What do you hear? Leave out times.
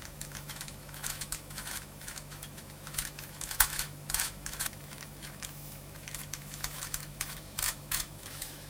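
Plastic gear cube puzzle being turned by hand: faint, irregular clicks and clatters of its interlocking plastic gears and pieces, with a few sharper, louder clicks now and then.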